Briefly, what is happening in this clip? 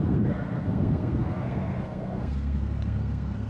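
Engine of a small passenger ferry boat running steadily out on the water, a low even hum.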